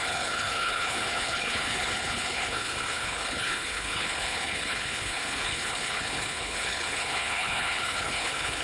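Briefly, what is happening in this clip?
1974 Cushman Trackster tracked amphibious vehicle's engine running steadily under load as it drives across the marsh, its pitch wavering up and down with the throttle.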